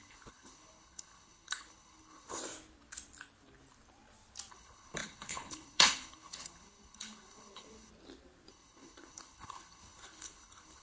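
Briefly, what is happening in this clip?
Close-up chewing of instant noodles and a boiled egg in broth, with wet mouth clicks.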